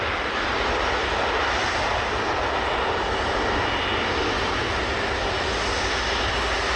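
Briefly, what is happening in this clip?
Airbus A330 twin-engine jet airliner's engines running steadily: a loud, even rush of jet noise with a faint high whine on top.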